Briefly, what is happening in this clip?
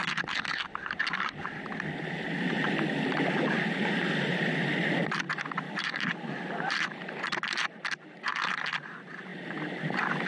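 Underwater sound picked up by a camera in its waterproof housing: irregular sharp clicks and knocks.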